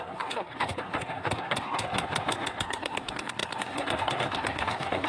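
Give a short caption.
VST Shakti 130 DI power tiller's single-cylinder diesel engine starting.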